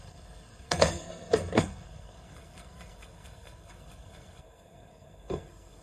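Glass pan lid with a metal rim knocking onto a frying pan: three quick clinks about half a second in as it is set in place, then a single clink near the end as it is lifted off.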